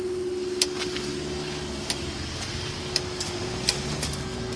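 Level crossing barriers rising, their power unit running with a steady hum that cuts off near the end as the barriers reach the top. Road vehicles run with a low rumble underneath.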